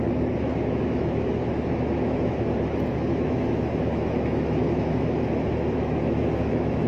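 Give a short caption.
A large ship's machinery running with a steady, loud drone made of several low hum tones.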